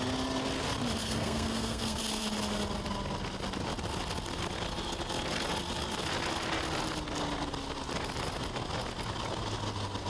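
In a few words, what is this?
motorcycle engine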